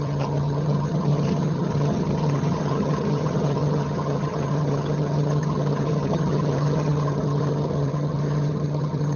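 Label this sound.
wind and rain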